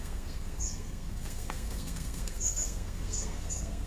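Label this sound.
bird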